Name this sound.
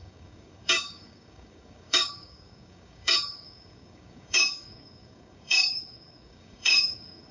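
anvil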